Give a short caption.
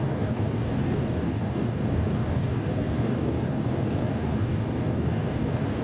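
Steady in-flight drone inside a KC-10 Extender tanker's boom operator compartment: engine and airflow noise with a low hum.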